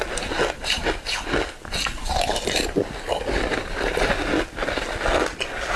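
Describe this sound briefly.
Shaved ice crunched and chewed close to the microphone: a continuous run of irregular crisp crunches with wet chewing.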